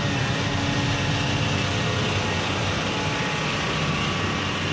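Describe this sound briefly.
Doosan DX235LCR-5 short-tail-swing excavator running steadily under load as it swings, digs and loads a truck, its diesel engine and hydraulics holding an even drone.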